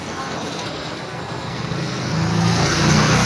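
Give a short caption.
Street traffic noise.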